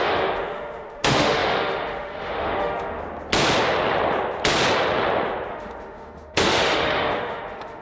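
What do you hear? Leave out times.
Beretta BM-59 Paratrooper rifle firing 7.62 NATO semi-automatic.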